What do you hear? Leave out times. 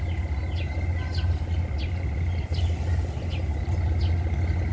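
Diesel locomotive of an ordinary passenger train approaching slowly, a steady low engine rumble growing gradually louder.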